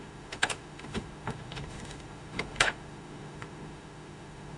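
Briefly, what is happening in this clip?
Irregular small metal clicks and ticks of a hex key being worked in the clamp screw of an aluminium router mount, tightening it around the router.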